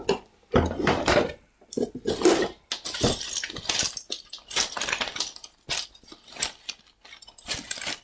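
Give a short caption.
Plastic clicks, knocks and thuds with stretches of rustling as a canister vacuum cleaner is opened and its full paper dust bag is pulled out and dropped into a plastic bin bag. The vacuum's motor is off.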